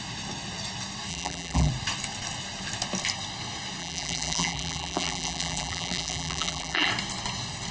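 Pork and chicken pieces sizzling as they are browned in hot oil in a terracotta cazuela, with a few sharp knocks and scrapes of a wooden spatula against the earthenware pan as the meat is pushed in and stirred.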